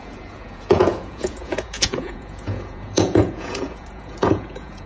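Glass food container with a snap-lock plastic lid: the lid's clips snapping open and the bowl and lid knocking down on a countertop, a handful of sharp clicks and clacks.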